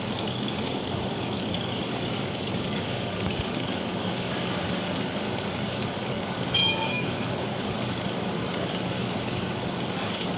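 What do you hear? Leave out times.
Steady crackling hiss of an electric welding arc.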